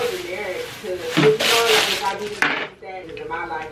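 Plastic wrap crinkling and tearing as it is pulled off a new canvas, loudest about halfway through, with a sharp snap near the end of the tearing. It stops about three seconds in.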